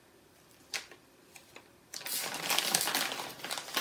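Kettle Brand potato chip bag crinkling as its tightly sealed top is pulled apart by hand, a couple of light clicks first, then a dense run of crackling from about halfway through that lasts about two seconds.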